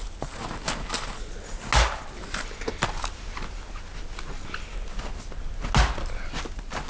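Firewood being chopped: two sharp strikes about four seconds apart, with small knocks and clatter of wood between.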